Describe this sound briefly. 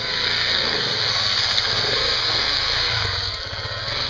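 Single-cylinder KTM enduro motorcycle engine chugging at low revs in even pulses, growing louder as it approaches.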